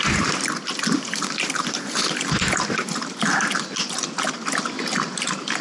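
Dog lapping water from a bowl: a quick, irregular run of small wet clicks and splashes, several a second.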